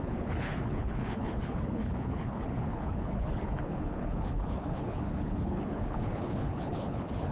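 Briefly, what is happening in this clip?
A small paint roller rolled back and forth over a car's sheet-metal hood, a soft rubbing swish with each stroke, repeated many times.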